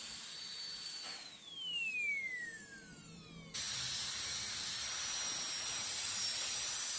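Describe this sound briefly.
High-speed dental handpiece whining at a steady high pitch.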